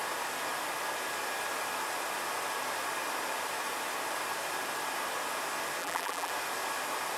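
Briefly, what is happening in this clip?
Nilfisk GM80 canister vacuum cleaner running steadily with its floor nozzle resting on carpet: an even, loud rushing of motor and airflow, measured at about 80 decibels.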